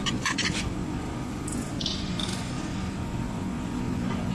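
A few faint clicks of a metal spoon against a dinner plate while eating, most of them in the first second, over a steady low hum in the room.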